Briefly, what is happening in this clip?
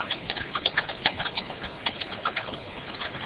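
Typing on a computer keyboard: two quick flurries of key clicks.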